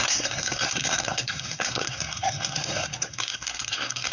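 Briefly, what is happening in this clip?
Clear plastic packaging bag crinkling as it is handled and picked open by hand, in irregular crackles.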